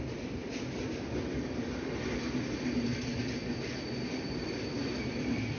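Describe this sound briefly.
Indian Railways express train coaches rolling past: a continuous rumble of wheels on the rails.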